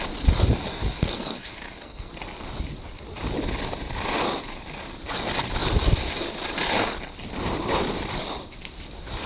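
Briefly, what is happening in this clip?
Edges carving turns down a groomed piste.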